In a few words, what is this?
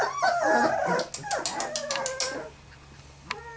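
puppy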